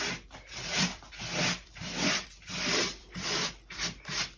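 Gloved hand sweeping drywall shavings and dust across the floor in repeated brushing strokes, about one and a half a second.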